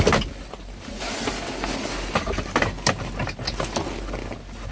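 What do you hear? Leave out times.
Plastic steering-column trim covers being handled and fitted around the column.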